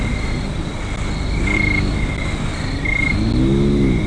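Spotted hyena giving a low call that rises and then falls, about three and a half seconds in, the loudest sound here. Under it an insect chirps short, even high notes at intervals of about a second.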